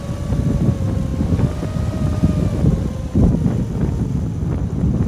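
Strong wind buffeting an unshielded on-camera microphone in gusts of about 20 mph, a dense low rumble throughout. Over it a faint steady whine from a handheld vane anemometer's spinning fan wheel, fading out about halfway through as the gust drops.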